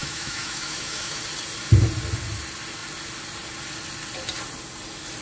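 Shredded cabbage sizzling in a hot wok as a wooden spatula stirs it through the stir-fry, with one loud low thump about one and a half seconds in.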